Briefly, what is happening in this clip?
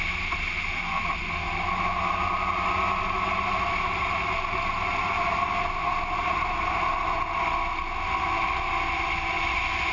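Motorcycle engine running at cruising speed on the move, its pitch drifting gently up and down with the throttle, over a steady rush of road and wind noise.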